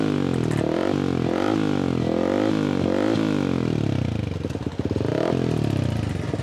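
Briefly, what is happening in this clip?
Yamaha MT-15's single-cylinder engine running through an aftermarket full exhaust with bend pipe and carbon-look twin-outlet muffler, revved in a fast run of repeated throttle blips.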